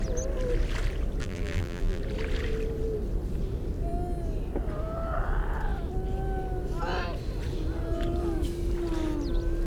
grey seals soundscape ... generally females and pups ... parabolic ... bird calls ... pipit ... crow ... pied wagtail ... skylark ... all sorts of background noise ...
England, United Kingdom, 3 December 2019, 09:45